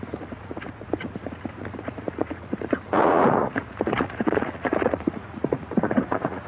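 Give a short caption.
Horses galloping on dirt, a fast, uneven patter of hoofbeats on an old film soundtrack with a steady low hum beneath.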